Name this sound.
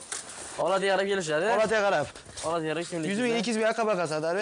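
voice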